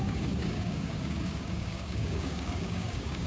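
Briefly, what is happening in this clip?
Fountain water jets spraying up and splashing steadily back down into a shallow pool, a dense rain-like patter of falling water.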